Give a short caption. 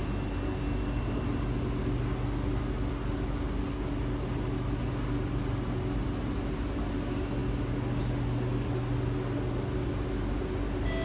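Steady hum of a Singapore MRT C751B train car standing at a station with its doors open.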